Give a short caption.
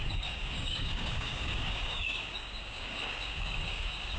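Wind buffeting an outdoor microphone, an uneven gusting rumble, over a steady high hiss with small, faint chirps in it.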